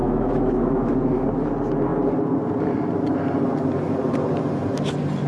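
Steady drone of an aircraft passing overhead, with a low hum that fades out about two seconds in.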